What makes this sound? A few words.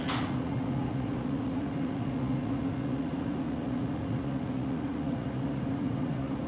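excimer laser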